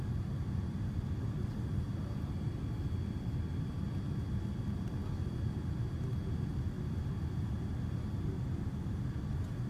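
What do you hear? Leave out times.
Cabin noise of a Boeing 787-9 Dreamliner on final approach: a steady low rumble of engines and airflow with a faint steady whine.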